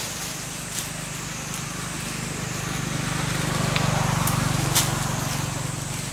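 A low engine hum swells to its loudest about three and a half to four and a half seconds in, then eases. A steady high-pitched hiss runs under it, and there are a few sharp clicks.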